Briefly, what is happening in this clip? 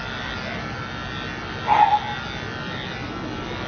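Electric pet clippers buzzing steadily as they shave a Persian cat's long coat.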